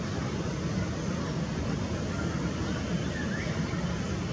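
Distant steady rumble of a Boeing 747-8F freighter's GEnx jet engines at low taxi power as the aircraft taxis to the runway.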